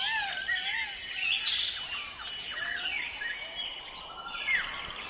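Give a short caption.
Many small birds chirping and calling at once, a dense chorus of overlapping short chirps and whistled glides.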